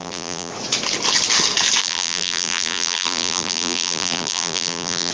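A plastic trading-card pack wrapper crinkling and rustling in the hands as the pack is opened and the cards are handled. It is a quick run of crackles that starts about a second in and dies down near the end.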